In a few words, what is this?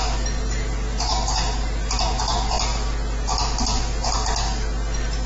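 keyboard and mouse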